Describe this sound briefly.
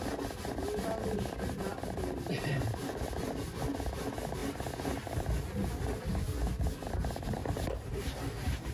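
An old shoe brush buffing wax into a charred (shou sugi ban) wooden worktop with fast back-and-forth scrubbing strokes.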